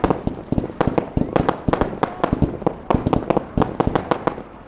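Aerial fireworks bursting in a rapid, uneven string of sharp bangs and cracks, several a second.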